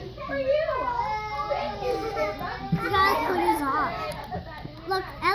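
Young children's voices chattering, several overlapping at once.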